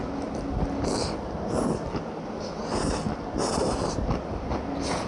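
A person slurping rice noodles from a bowl of beef noodle soup with chopsticks: several short, loud slurps about a second apart.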